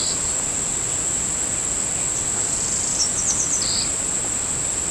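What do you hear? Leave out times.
Steady high-pitched drone of insects.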